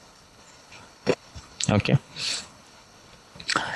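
A few faint computer mouse clicks against quiet room tone, with a short spoken "okay" in the middle.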